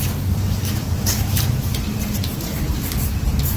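A few soft footsteps of slide sandals scuffing and tapping on a concrete driveway, heard as scattered light clicks over a faint steady low hum.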